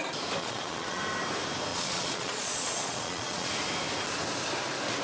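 Steady factory machinery noise, a dense clatter and hiss with a few short high metallic squeals, as industrial robot arms and presses work stainless steel cup tubes. A falling squeal comes near the end.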